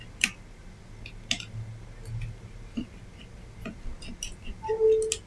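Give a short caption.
Irregular small clicks and taps of a precision screwdriver and tweezers against an opened Samsung Galaxy A40's plastic midframe as its small screws are taken out and set down on a silicone mat.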